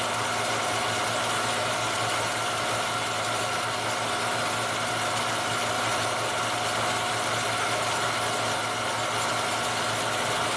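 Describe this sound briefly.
Vertical milling machine running.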